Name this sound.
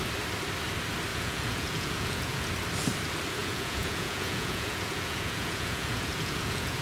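rain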